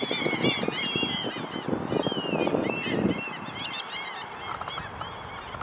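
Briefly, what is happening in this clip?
Birds calling.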